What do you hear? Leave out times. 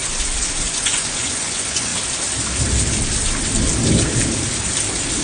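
Steady rain falling, with thunder rumbling low underneath.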